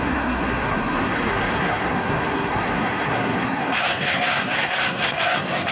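Steady street background noise, then about four seconds in a butcher's hand bone saw starts cutting through the bone of a beef short loin in quick back-and-forth strokes, about three a second, as T-bone steaks are cut.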